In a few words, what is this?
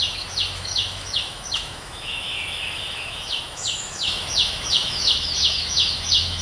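animal call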